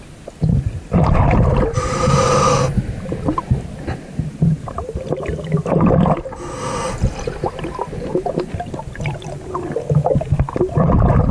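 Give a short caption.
Water heard underwater.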